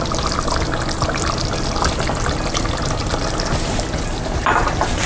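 Cream sauce simmering in a pot, a steady soft bubbling.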